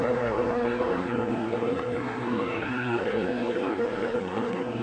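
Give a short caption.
Snowmobile engine running steadily as the sled skips across open water, a held drone that slowly fades as the machine gets farther off.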